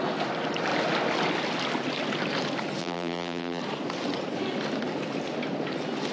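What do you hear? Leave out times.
Amel Santorin 46 sailing yacht motoring slowly under engine: a steady low engine drone under wind on the microphone and water noise, with a few light clicks.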